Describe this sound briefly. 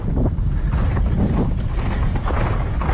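Wind buffeting the microphone of a mountain bike's action camera on a fast singletrack descent, over the tyres rolling on dirt. Frequent short knocks and rattles come from the bike over bumps and roots.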